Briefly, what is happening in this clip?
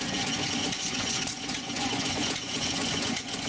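Antique single-cylinder hit-and-miss stationary gas engines running, with sharp exhaust pops and mechanical clatter in an uneven rhythm.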